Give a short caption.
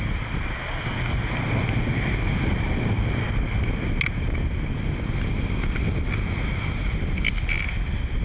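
Wind buffeting the microphone as a steady low rumble.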